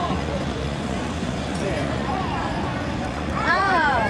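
People's voices talking indistinctly outdoors over a steady low rumble. A louder high-pitched voice rises in near the end.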